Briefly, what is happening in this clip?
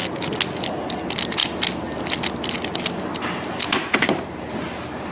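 Dayan Zhanchi speedcube with its layers being turned quickly by hand: a run of sharp, irregular plastic clicks.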